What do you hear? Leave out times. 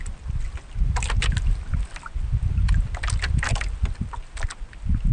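Uneven low rumble of wind and water around a small boat, with scattered sharp clicks and rustles as hands handle small fishing gear.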